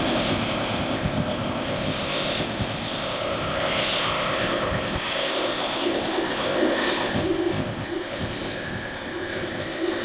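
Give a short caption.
Boeing 777-300ER's GE90 turbofan engines at taxi power.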